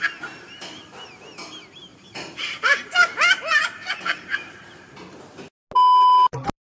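High-pitched laughing and squealing. Near the end comes a loud, steady test-tone beep lasting under a second, the TV colour-bars bleep.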